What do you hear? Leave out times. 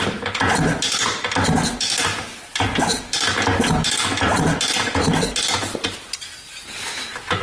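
1977 Suzuki RM125 two-stroke being kicked over by hand with its spark plug out.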